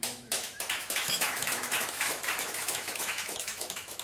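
Audience applauding: many hands clapping at once, starting abruptly and thinning out near the end.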